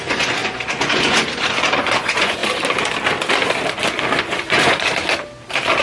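Plastic bag of salt being handled, giving a dense, irregular crinkling and crackling that starts just after the beginning and stops shortly before the end.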